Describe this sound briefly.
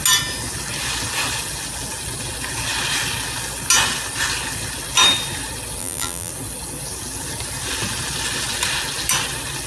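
Broccoli florets blanching in a stainless steel pot of boiling water: a steady bubbling hiss with occasional sharp clinks.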